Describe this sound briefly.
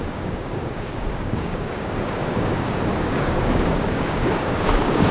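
Sea surf washing onto a sandy beach, waves swelling and breaking.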